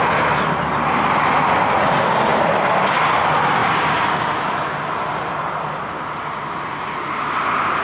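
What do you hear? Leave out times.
Road traffic: cars passing one after another, each with a swell of tyre and engine noise that fades.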